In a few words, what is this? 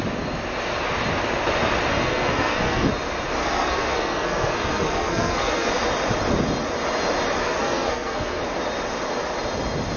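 jet airliner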